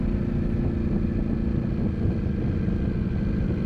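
Motorcycle engine running at a steady cruise, heard from on board the moving bike, with low rumble underneath and no rise or fall in pitch.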